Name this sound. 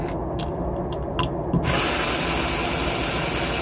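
electric screwdriver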